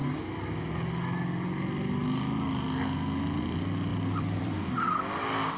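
Loud race-car engine running at low speed as the car rolls away, its pitch wavering up and down. There is a brief high squeal about four and a half seconds in.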